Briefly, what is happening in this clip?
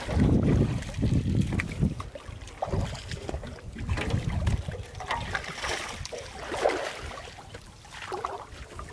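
Irregular splashing and sloshing of shallow muddy water, with scattered knocks and low rumbles.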